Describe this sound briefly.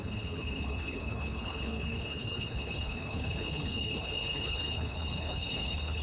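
Intermodal freight train rolling past with a constant low rumble.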